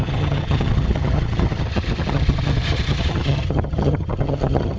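Electric bench buffer running, its sisal buffing wheel spinning against a knife blade being polished, giving a steady rushing hum with a brighter hiss of blade on wheel that eases off for a moment near the end.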